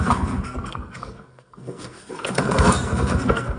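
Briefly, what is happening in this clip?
A 1973 Polaris Colt's single-cylinder two-stroke engine being pull-started, cranked over by its recoil starter in two long spells of rapid chugging, without catching. The engine is not firing, which the owner puts down to no spark.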